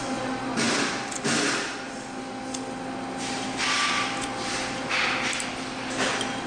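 Two sharp knocks about half a second apart, about a second in, then a few softer clatters, over a steady electrical hum.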